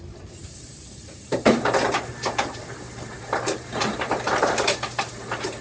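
Irregular clatter and rustling of things being handled at a kitchen counter: a run of sharp clicks and knocks that starts about one and a half seconds in.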